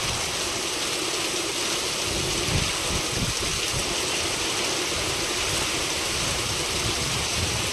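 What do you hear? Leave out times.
Heavy rain pouring steadily onto corrugated sheet roofs, with gusts of a strong storm wind.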